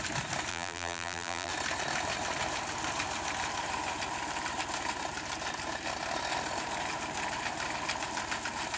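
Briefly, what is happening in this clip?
Volvo BM 430 tractor engine running steadily while an International Harvester sickle bar mower's reciprocating knife chatters rapidly, cutting oats.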